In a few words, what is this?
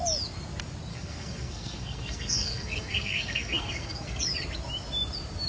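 birds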